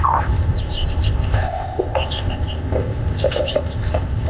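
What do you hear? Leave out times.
Broody hen on her nest of eggs clucking.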